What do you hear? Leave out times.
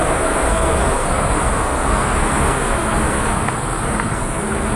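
Boeing 787-10 airliner's jet engines at taxi power, heard at a distance: a steady rumble and hiss with a faint wavering whine, over a constant high-pitched hiss.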